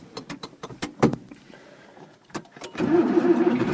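A series of clicks and knocks from the tractor's controls, then about three seconds in the John Deere 3140's diesel engine starts on a cold start and runs steadily.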